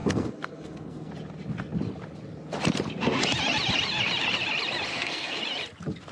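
A small fish being reeled in on a baitcasting rod and reel: a few handling knocks, then a hissing rush of about three seconds that stops as the fish is swung clear of the water.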